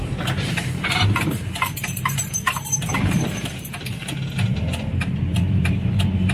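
Engine of an XD Ford Falcon running at low speed, heard from inside the cabin as the car rolls slowly, with scattered clicks and knocks.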